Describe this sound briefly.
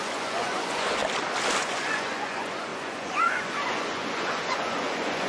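Surf breaking and washing through the shallows in a steady rush of strong waves, with a few brief, faint shouts of children playing in the water.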